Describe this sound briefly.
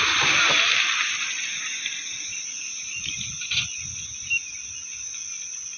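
Open-air rural ambience with road vehicles passing.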